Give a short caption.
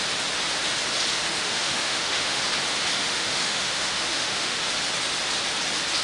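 Heavy rain pouring steadily onto leaves and grass, a dense, even hiss with faint scattered drop ticks.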